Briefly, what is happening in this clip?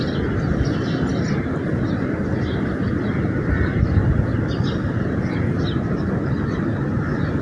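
Small birds chirping faintly and intermittently over a steady outdoor background hum.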